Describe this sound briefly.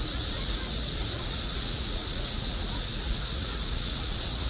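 Outdoor park ambience: a steady high-pitched hiss over a low rumble, unchanging throughout.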